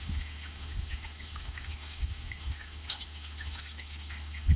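Whole tilapia frying in hot oil in a pan on a portable gas camp stove, the oil crackling and popping in quick irregular ticks. Wind rumbles low on the microphone, with a low thump near the end.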